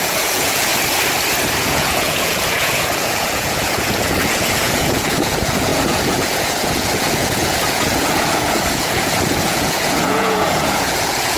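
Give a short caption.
Fast shallow river rushing over rocks.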